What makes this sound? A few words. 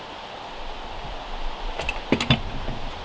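hand tool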